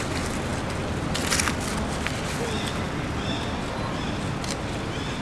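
Rustling and crackling in dry leaf litter as macaques shift about. The loudest is a brief crackle about a second in, over a steady outdoor hiss. Faint short high chirps come in the second half.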